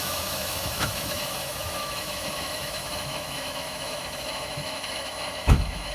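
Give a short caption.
Dual ball-bearing turbocharger on a Mitsubishi 4G63 spinning freely just after the engine is switched off: a whirring hiss with thin steady whines, fading slowly as the turbo winds down.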